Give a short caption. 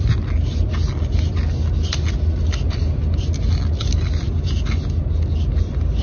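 Steel recoil starter spring being wound by hand into the plastic starter rotor of a Honda GX120 pull starter.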